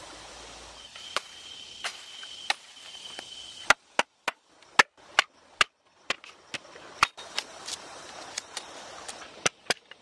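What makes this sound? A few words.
bamboo splitting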